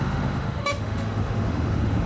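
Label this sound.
truck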